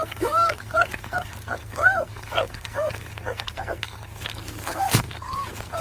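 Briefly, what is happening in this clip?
Labrador retriever puppies, about 25 days old, whimpering: a rapid string of short high squeaks, each rising and falling in pitch, as they jostle at a shared food dish.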